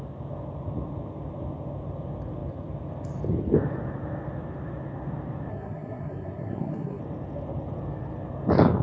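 Two short scraping swishes, about three and a half and eight and a half seconds in, the second louder, as wire insulation is stripped while preparing the trailer light harness wires, over a steady low hum.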